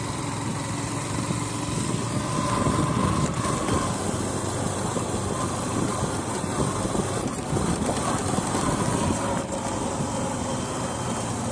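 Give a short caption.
Yamaha motorcycle engine running at low speed as the bike rides along, with a steady rush of road and wind noise.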